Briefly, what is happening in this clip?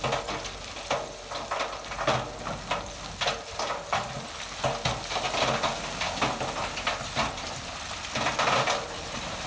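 Loose stone clattering and grinding as heavy equipment moves it, with many sharp knocks of rock on rock over the low running of a diesel engine.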